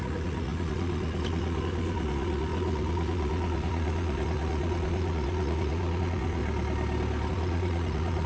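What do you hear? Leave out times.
JCB backhoe loader's diesel engine running steadily.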